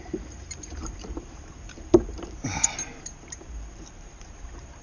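Small clicks and light metallic jingling as a spinnerbait is worked free from a smallmouth bass's mouth by hand, with one sharp knock about two seconds in.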